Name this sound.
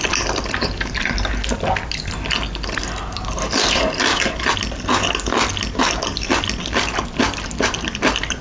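noodle slurping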